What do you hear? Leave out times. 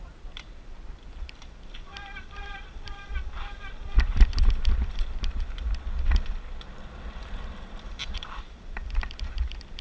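Mountain bike ridden downhill on a dirt trail, heard from a camera on the rider: wind on the microphone and the bike rattling and rumbling over the ground.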